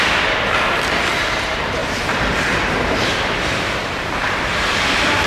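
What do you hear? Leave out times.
Ice hockey skates scraping across the ice in swells, with a few sharp knocks of sticks and puck.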